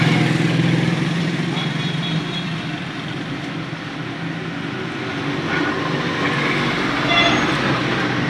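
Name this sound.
engine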